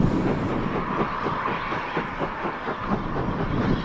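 Steam locomotive No. 3 Twizell and its train running at a distance, with a quick regular beat of about four strokes a second and a faint steady whine over it.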